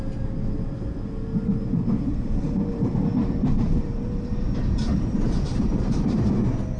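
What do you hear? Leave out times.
Interior running sound of a JR West 225 series 5100 subseries electric train gathering speed, its traction motor whine climbing slowly and steadily in pitch over a steady rumble. A few sharp knocks from the wheels and rail joints come at irregular intervals.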